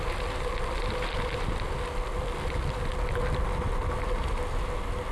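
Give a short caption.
Wind buffeting the microphone over the tyre rumble of a bicycle rolling on a gravel road, with scattered small clicks and rattles and a faint steady high hum underneath.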